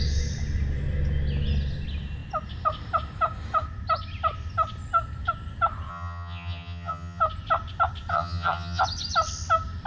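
Woodhaven Jackhammer diaphragm turkey call blown as hen yelps: two fast runs of about a dozen yelps each, roughly three to four a second, each note breaking from high to low. Calling to a gobbler.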